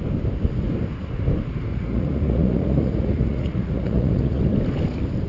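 Wind buffeting the microphone: a loud, uneven low rumble that surges up suddenly at the start.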